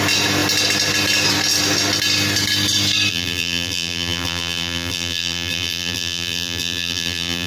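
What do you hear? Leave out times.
DH50-I screw oil press running while pressing peanuts: a steady motor hum under a continuous dense clatter.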